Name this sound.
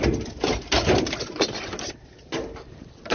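scrap handling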